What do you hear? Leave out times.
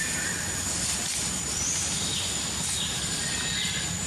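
Forest ambience: a steady high-pitched insect drone under a low background rumble, with a few short high chirps and scattered faint clicks.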